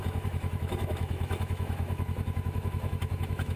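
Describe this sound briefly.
Polaris RZR XP 900 side-by-side's twin-cylinder engine running while the machine is under way, heard from the cockpit.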